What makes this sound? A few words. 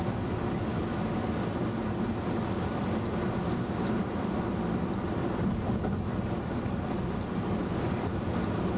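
car interior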